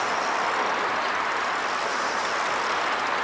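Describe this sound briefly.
Steady wash of small sea waves lapping against shoreline rocks.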